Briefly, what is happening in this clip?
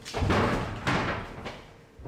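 A person collapsing to the floor behind a bar counter.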